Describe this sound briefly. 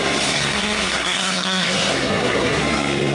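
Side-by-side UTV engines running at high revs, their pitch dropping and climbing again several times as the throttle is worked.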